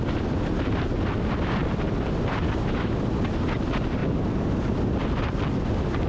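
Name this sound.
wind noise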